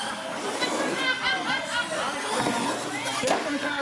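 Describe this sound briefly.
Radio-controlled monster trucks racing on a concrete floor, their motors whining as they accelerate and run the track, mixed with voices of people talking around them.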